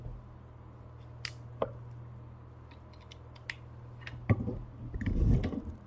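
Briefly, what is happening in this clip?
Handling noise from a camera being fiddled with to charge its battery: scattered sharp clicks and small knocks.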